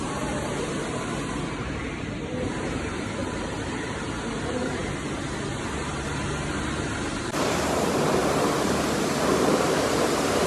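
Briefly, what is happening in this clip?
Truck-wash spraying: a steady hiss of water with a faint low hum.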